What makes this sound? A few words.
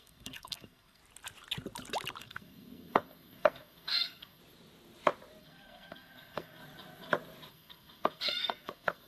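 rooster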